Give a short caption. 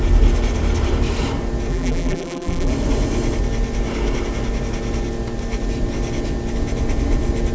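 Coloured pencil scratching on paper while shading.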